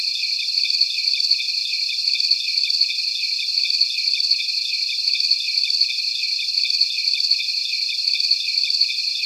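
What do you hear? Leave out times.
Crickets chirping in a steady night chorus: high, rapidly pulsing trills that never let up.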